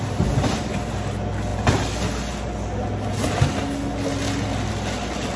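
A steady low hum, with a few sharp knocks and thumps as cardboard cases of chips are lifted off a hand truck and set down. The loudest knock comes a little past halfway.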